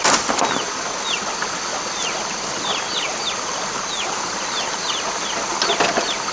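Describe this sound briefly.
Old wooden planks being handled and dropped onto a pile.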